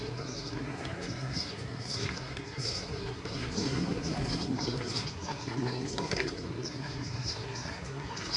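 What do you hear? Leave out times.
Many small birds chirping over the low, steady hum of a Nissan pickup truck's engine running as the truck creeps forward.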